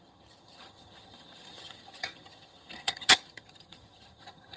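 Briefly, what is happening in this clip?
Small folding metal camp table being assembled by hand: scattered sharp clicks and clinks as its legs and plates fit together, with stretches of rustling handling noise.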